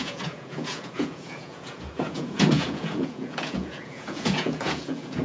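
Dogs wrestling and scuffling, with irregular knocks and thuds; the loudest knock comes about two and a half seconds in.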